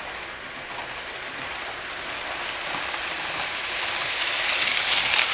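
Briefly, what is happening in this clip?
HO scale model train, a hyrail truck pulling freight cars, rolling along the track past the microphone.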